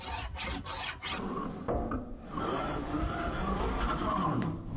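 A steel file scraping along the rails of a chainsaw bar, held square in a homemade jig to dress the bar flat, the bar he blames for his mill cuts diving into the wood. A few quick strokes, then steadier rasping, with a sharp click about two seconds in.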